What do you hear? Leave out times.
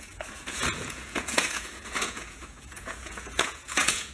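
Cardboard toy packaging being handled and torn open: irregular crinkling and rustling with sharp clicks, over a low steady hum.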